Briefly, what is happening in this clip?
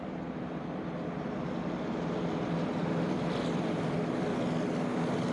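Engine of an old cab-over rigid truck approaching at road speed.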